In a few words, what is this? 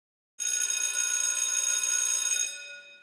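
bell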